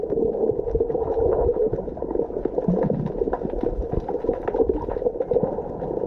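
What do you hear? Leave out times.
Muffled underwater sound: water rumbling and gurgling with many scattered clicks.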